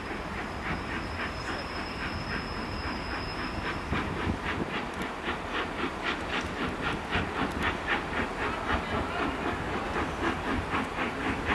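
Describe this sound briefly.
LMS Royal Scot class three-cylinder 4-6-0 steam locomotive No. 46100 working slowly toward the listener.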